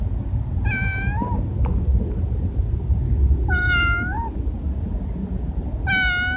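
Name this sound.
cat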